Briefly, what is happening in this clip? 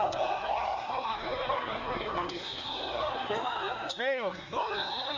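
A basketball being dribbled on a hardwood gym floor while sneakers squeak over and over.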